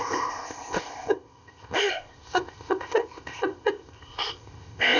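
Laughter in a string of short bursts, mixed with a baby's babbling and vocal squeals.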